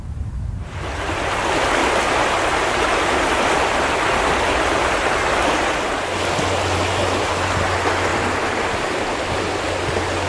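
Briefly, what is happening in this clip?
Shallow creek running over a gravel bed.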